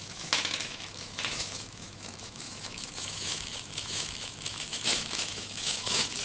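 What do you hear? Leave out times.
Clear plastic bag crinkling as hands open and rummage in it, with lumps of dry clay rattling and clinking against each other inside.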